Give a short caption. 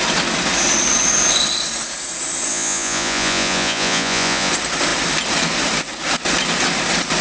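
Steady mechanical noise of factory machinery running.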